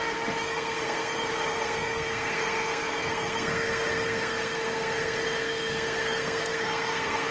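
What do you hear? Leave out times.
Bissell portable carpet and upholstery cleaner running steadily, its motor giving a constant whine over the rush of suction as its hand tool is worked over carpet.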